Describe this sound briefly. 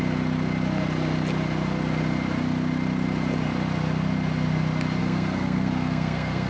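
A steady, low motor drone that does not change in pitch or loudness.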